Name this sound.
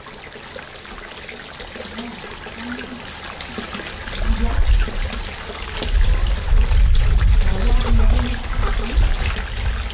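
water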